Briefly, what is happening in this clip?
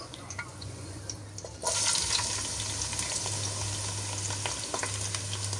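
Sliced onions frying in hot oil: a steady sizzle, with a utensil clicking and scraping against the pan as they are stirred.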